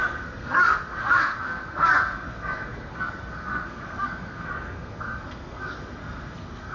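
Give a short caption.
Crows cawing repeatedly.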